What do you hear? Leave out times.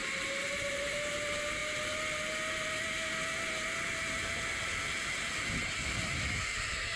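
Zipline trolley pulley running along the steel cable.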